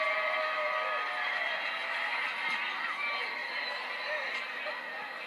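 Indistinct voices and stadium crowd noise from a football television broadcast, heard through the TV's speaker; the noise eases slightly in the second half.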